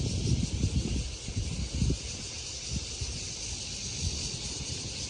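Wind gusting on the microphone in uneven low rumbles, over a steady high hiss.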